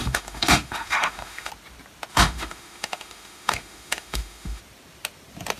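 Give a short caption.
Irregular sharp plastic clicks as the HP Mini 110 netbook's bottom cover is pressed around its edges and its clips snap into place, with a few dull thumps as the netbook is handled.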